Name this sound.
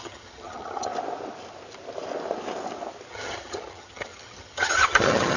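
motorcycle engine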